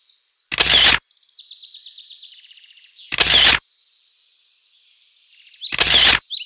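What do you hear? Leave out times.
Small birds chirping, with quick falling chirps and a buzzy trill.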